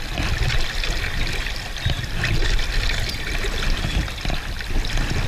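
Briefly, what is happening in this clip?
Strong river current rushing and gurgling around a net handle held in the water.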